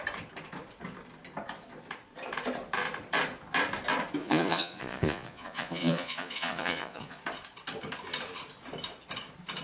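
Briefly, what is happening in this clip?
Metal F-clamps and bar clamps clattering and clicking in quick, irregular knocks as several people fit and screw them tight around steamed ash on a bending form.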